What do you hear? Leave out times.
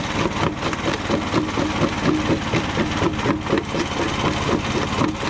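Homemade jaw crusher running and crushing chunks of concrete.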